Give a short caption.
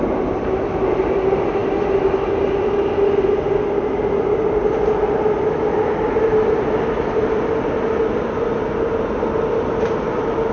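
Downtown Line MRT train, a Bombardier Movia, running through a tunnel, heard from inside the car.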